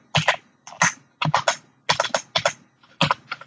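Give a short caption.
Typing on a computer keyboard.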